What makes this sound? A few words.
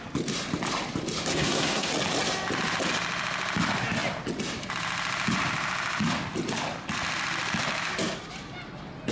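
gunfire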